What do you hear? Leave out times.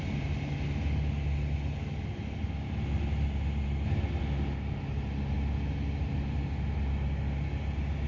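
Piper PA-28-181 Cherokee Archer II's four-cylinder Lycoming O-360 engine and propeller running steadily, heard from inside the cabin as a loud, even drone.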